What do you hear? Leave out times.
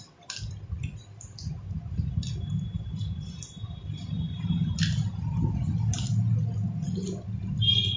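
Eating rice and chicken curry by hand, heard close: wet chewing, lip smacks and squishy clicks in an irregular string.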